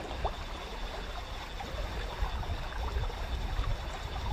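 Steady rush of river current flowing over a shallow, rocky bar, with a low rumble underneath.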